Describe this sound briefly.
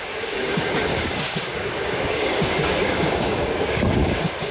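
Passenger coaches running past at speed, with a continuous rushing noise and the wheels knocking irregularly over rail joints.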